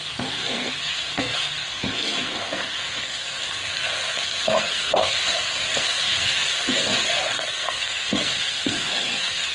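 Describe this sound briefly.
Anchovies, tempeh, tofu and peanuts sizzling in sambal in a wok while being stirred and tossed with a spatula: a steady frying hiss under repeated scrapes and knocks of the spatula against the pan.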